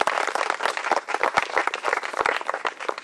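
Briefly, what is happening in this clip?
Audience applauding.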